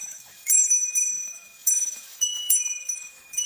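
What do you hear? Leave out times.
Metal bells on an Ongole bull's neck collar ringing in irregular clusters of clear, high strikes, each dying away, as the bull moves its head.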